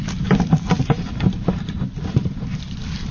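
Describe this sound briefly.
A plastic sap bucket being handled against a maple trunk on its metal spile: scattered light clicks and knocks.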